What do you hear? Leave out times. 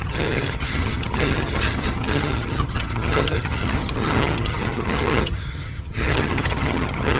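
Mountain bike ridden fast down a dirt and gravel trail, heard from a bike-mounted action camera: a constant rumble of tyres on the ground and rattle of the bike and suspension, with wind on the microphone. The noise dips briefly several times and comes back with thuds.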